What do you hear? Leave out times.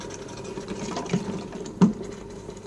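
A spatula stirring carrot slices into tomatoes simmering on sauté in an Instant Pot's stainless steel inner pot.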